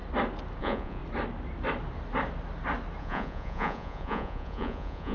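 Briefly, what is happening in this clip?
GWR Castle class four-cylinder 4-6-0 steam locomotive 7029 'Clun Castle' working hard.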